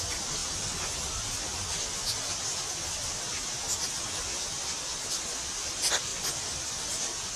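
Steady high-pitched hiss of a trail camera's unattended outdoor recording, with a few faint ticks scattered through it.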